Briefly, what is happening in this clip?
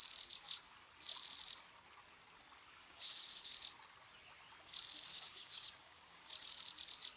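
Grey-headed canary-flycatcher singing.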